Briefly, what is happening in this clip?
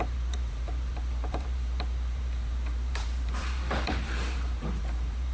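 Small scattered ticks and clicks of a Phillips screwdriver working the base screws of a Panasonic Toughbook CF-30 laptop.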